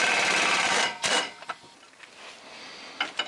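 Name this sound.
impact wrench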